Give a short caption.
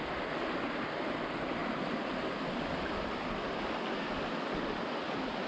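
Rushing water of the upper River Barle, a shallow moorland river, running fast over stony riffles.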